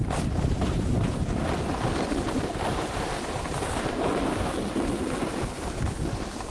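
Wind buffeting the microphone over the scrape and hiss of a Burton Custom Camber snowboard carving across packed snow, growing louder near the end.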